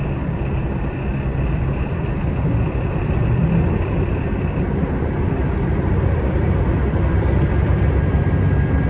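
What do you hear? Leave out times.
HOT7000 series diesel railcar running along the line, its engine and wheels on the rails making a steady low drone.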